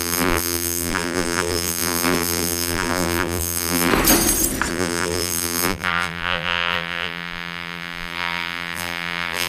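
A dense, layered patter of found-object percussion: sharp knocks and bright, glassy clinks and rattles. It cuts off suddenly about five and a half seconds in, leaving a quieter, softer layer.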